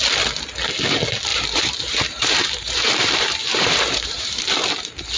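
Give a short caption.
Crinkling and rustling as a folded silver quilted sauna bag and its plastic wrapping are handled and unfolded, a continuous crackly sound of many small crinkles.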